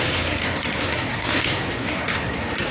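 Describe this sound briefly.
Scattered light clicks and rustles from hand work on a broom held in a screw-type hand broom press: needle, twine and broomcorn being handled during stitching.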